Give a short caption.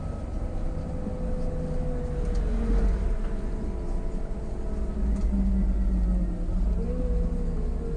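City bus engine and drivetrain running under way, heard from the driver's cab: a steady low rumble with a whine that drifts up and down in pitch as the bus changes speed.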